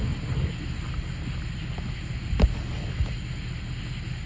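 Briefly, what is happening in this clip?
Steady low rumble of wind on the microphone.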